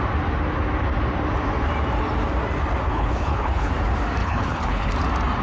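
Steady outdoor street background noise: a continuous low rumble with a hiss over it.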